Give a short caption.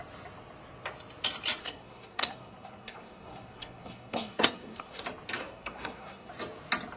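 Mounting bolts being put back and tightened by hand into a metal bracket on an electric paper punch: irregular sharp metal clicks and taps, coming in small clusters.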